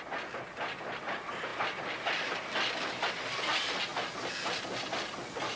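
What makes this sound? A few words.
train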